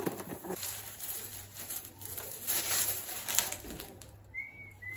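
Cardboard box of champagne flutes being handled and opened, with rustling and light knocks as a flute is taken out. A bird gives a couple of short high calls near the end.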